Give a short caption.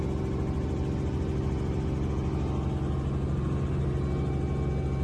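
Helicopter engine and rotor noise heard from inside the cabin in flight: a loud, steady hum that does not change in pitch.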